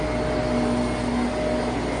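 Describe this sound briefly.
Shark Navigator upright vacuum running steadily while pushed over a thick carpet: a constant motor hum and whine, with a light crunch of small debris being sucked up now and then.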